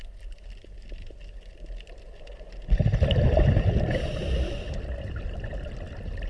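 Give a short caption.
A diver's exhaled breath bubbling out, heard underwater.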